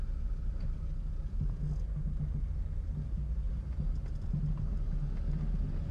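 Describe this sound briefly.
Mitsubishi Lancer EX (A172) engine and road noise heard inside the cabin while driving slowly.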